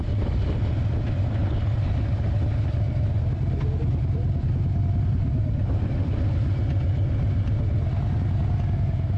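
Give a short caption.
Harley-Davidson motorcycle engine running steadily while riding on the highway: a constant low rumble at an even, loud level.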